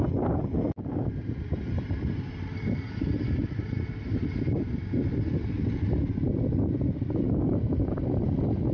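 Engine of a motorised rice-hauling cart loaded with sacks of rice, running as the cart drives across the stubble field, with wind buffeting the microphone. The sound briefly cuts out about a second in.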